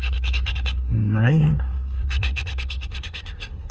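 A coin scratching the coating off a scratch-off lottery ticket in rapid strokes, in two spells: it pauses about a second in and stops about three seconds in.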